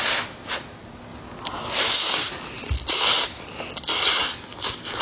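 A person slurping spicy instant noodles, sucking strands into the mouth in a series of hissing slurps: about four long ones and two short ones near the end.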